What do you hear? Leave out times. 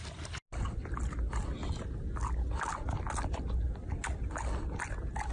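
An English bulldog eating popcorn: sharp, irregular crunching clicks as it chews, over its heavy breathing.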